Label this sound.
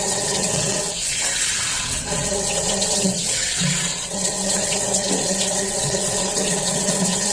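water tap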